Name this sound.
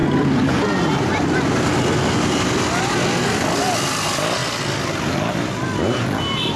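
motorcycle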